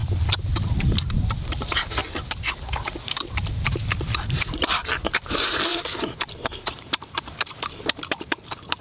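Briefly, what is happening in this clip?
Close-up eating sounds: wet chewing, sucking and lip-smacking as roasted turtle meat and fresh chilies are eaten, a fast run of smacking clicks.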